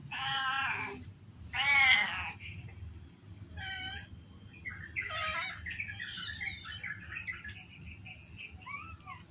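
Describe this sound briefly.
Very young kittens mewing in high, rising-and-falling cries. The cries come in clusters.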